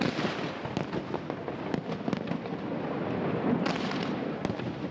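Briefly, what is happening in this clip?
Aerial firework shells bursting in a display: many sharp bangs come one after another.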